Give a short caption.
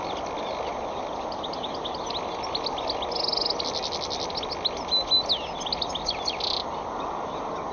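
European goldfinch singing: several phrases of rapid, high twittering and trills, heard fairly faint over a steady low background noise.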